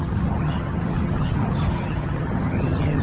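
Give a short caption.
Backyard ambience: a steady low rumble with small birds chirping again and again.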